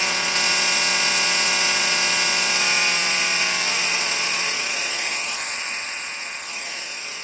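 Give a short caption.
A steady buzzing drone with many overtones and some hiss.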